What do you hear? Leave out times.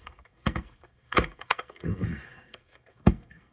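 Hard plastic housing of a handheld cordless vacuum being turned over and handled on a wooden table during disassembly.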